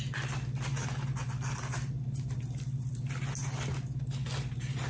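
Crisp fried tortilla chips rustling and clicking as they are shuffled and flipped by hand on a paper-towel-lined paper plate, a string of small irregular crackles over a steady low hum.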